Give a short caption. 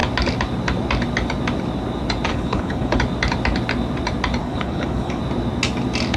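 Typing on a computer keyboard.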